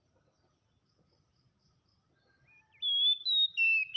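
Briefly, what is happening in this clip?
Oriental magpie-robin singing.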